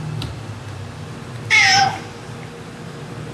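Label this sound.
cat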